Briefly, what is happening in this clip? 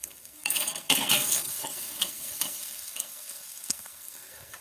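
Metal clinks and rattles of a hinged wire grilling grid being handled on a Weber kettle barbecue: a few sharp clinks.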